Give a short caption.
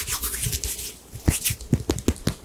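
Hands rubbing together close to a binaural microphone, in scattered soft strokes.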